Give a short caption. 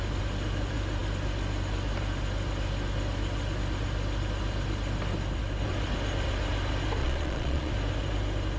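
BMW 330Ci's 3.0-litre straight-six idling steadily with the hood open. The freshly fitted water pump is circulating coolant while air bleeds out of the cooling system.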